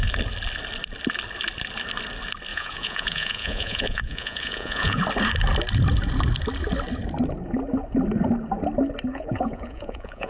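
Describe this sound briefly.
Seawater gurgling and sloshing around a submerged action camera, muffled and uneven, with bubbles, as a snorkeller swims.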